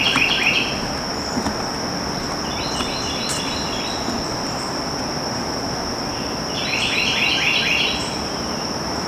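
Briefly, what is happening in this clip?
Woodland morning ambience.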